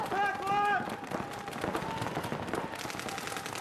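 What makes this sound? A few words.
paintball marker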